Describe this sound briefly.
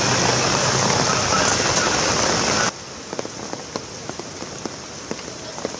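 Heavy rain.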